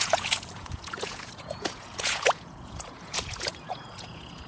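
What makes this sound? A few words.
movement noise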